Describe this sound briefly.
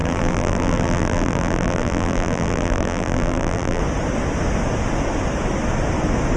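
Ocean surf breaking along a sandy beach, heard as a steady, even rush of waves.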